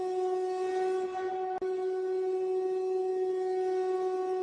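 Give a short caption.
A loud, steady drone held on one pitch with overtones above it, over an even hiss, with faint clicks now and then.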